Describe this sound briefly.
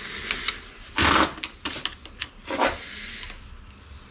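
Scattered clicks and knocks of metal parts of a disassembled tractor starter motor being handled and worked on.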